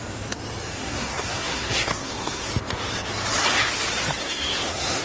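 Hand suction pump (a plunger-type bait pump) sucking water and wet sand up out of a spoon worm burrow on a tidal flat: a noisy hiss with scattered clicks, loudest about three and a half seconds in.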